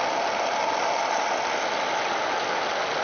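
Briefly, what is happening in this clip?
Wood lathe running while a drill bit in the tailstock chuck bores into the centre of a spinning cumaru blank.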